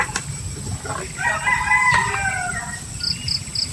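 A rooster crowing once, one call of about a second and a half in the middle. A sharp knock comes just at the start.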